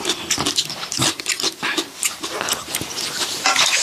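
Close-miked chewing and lip-smacking of a mouthful of fried rice, in quick, irregular wet clicks.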